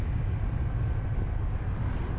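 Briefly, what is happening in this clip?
Motorcycle riding at a steady speed: the engine's steady drone mixed with wind rushing over the microphone and road noise from the tyres.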